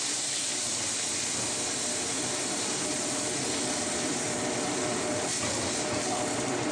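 Water poured into a hot wok of frying tomatoes and onion, hissing steadily as it boils and steams.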